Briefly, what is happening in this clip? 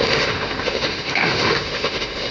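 Chicken masala sizzling as it fries in a pan, a steady hiss.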